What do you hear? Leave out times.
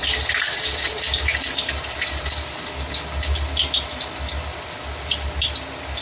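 Tap water running into a kitchen sink.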